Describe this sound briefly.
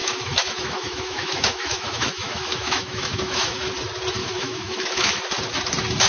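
Fishing boat under way at sea: a steady low engine hum under a rushing noise of wind and spray, with frequent short clicks and knocks.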